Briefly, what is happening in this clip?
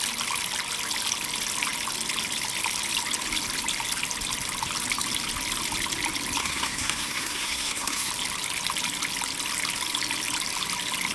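A steady, even trickle of running water, like a small stream, with a faint steady high tone underneath.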